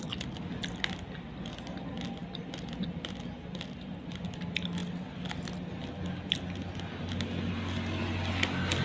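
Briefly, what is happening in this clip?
Raw basmati rice grains crunched between the teeth while chewing: irregular sharp cracks and crackles.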